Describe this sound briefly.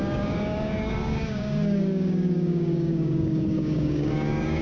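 Mini racing motorcycle's engine heard onboard at race pace, with wind rush: the engine note climbs hard on the straights and drops away under braking into the corners, over and over through the lap.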